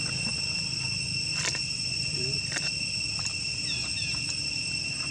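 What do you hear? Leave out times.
Steady high-pitched drone of forest insects, two even tones that hold throughout, with scattered short faint chirps and a few light clicks.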